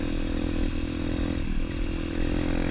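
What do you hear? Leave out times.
Honda XR 200 dirt bike's single-cylinder four-stroke engine pulling along a rough dirt trail.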